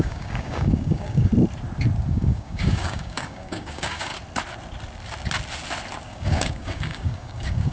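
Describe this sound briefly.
A draft horse's hooves thudding and knocking irregularly on a horse trailer's floor and ramp as he steps into and out of the trailer.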